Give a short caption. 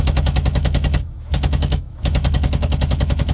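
Car's passenger-side power window clattering in very rapid, even strings of sharp clacks, like a machine gun.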